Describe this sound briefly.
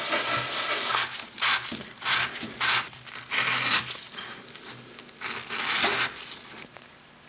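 Steel ball-peen hammer head rubbed on a sheet of sandpaper laid flat on a workbench to dress its face flat.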